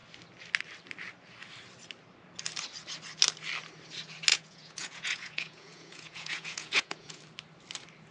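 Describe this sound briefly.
A plastic bag crinkles and rustles as sagoshi fillets are packed into it. A knife scrapes and cuts on a plastic cutting board as the fish is worked. The sounds come in irregular handling bursts with brief pauses.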